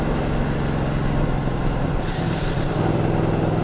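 Ducati 1299 Panigale's L-twin engine running at a steady cruise, its note unchanging, with wind noise on the microphone.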